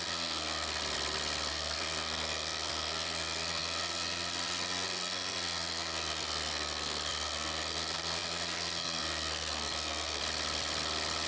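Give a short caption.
Belarus 510 tractor's diesel engine running loud and steady as it hauls a loaded sugarcane trailer, its pitch rising and falling a little a few times as the load and revs change.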